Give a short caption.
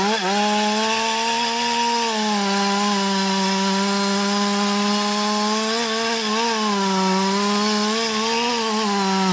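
Two-stroke chainsaw running under load as it cuts anjili (wild jack) wood.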